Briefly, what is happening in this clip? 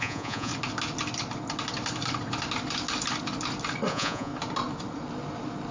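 Chopsticks beating a raw egg in a small ceramic bowl.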